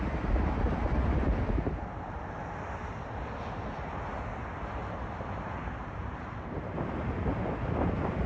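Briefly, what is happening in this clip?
Steady road and wind noise heard from inside a moving car on a freeway: a low rumble of tyres and engine under a hiss of air. It shifts abruptly in level and tone several times.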